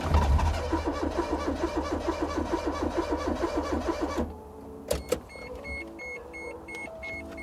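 Starter cranking the custom-swapped engine in a Daihatsu Mira, with a quick even beat from the compression strokes; the engine is trying to fire but does not catch. The cranking stops about halfway through, followed by a single click.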